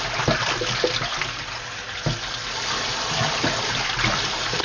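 Kitchen tap running into a stainless steel bowl in the sink as green garlic stalks are rinsed by hand, with a few short splashes and light knocks as the stalks are moved in the water.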